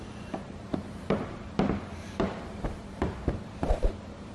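Irregular short taps and clicks, roughly two a second, from hands pressing and tucking wet paint protection film along the edge of a truck hood, with two sharper knocks close together near the end.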